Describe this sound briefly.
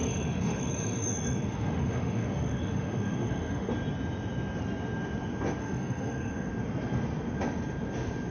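Humsafar Express passenger train rolling slowly into a station and braking. Its wheels and brakes squeal in wavering high tones over scattered clicks on the rails, and the rumble fades as the train comes toward a halt.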